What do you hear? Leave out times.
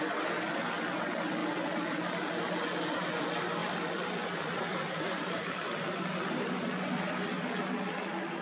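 Motorboat engines droning over a steady rush of water and wind noise.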